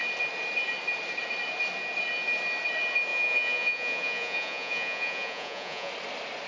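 O-gauge model diesel freight train running on a layout: a steady rumble of the locomotive's sound system and wheels on three-rail track. A steady high tone runs over it and stops about five and a half seconds in.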